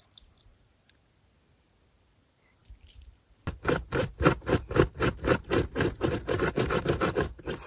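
A small dog scratching rapidly on bedding: a fast, even run of scraping strokes, about five a second, that starts a little before halfway and lasts some four seconds, after a few faint rustles.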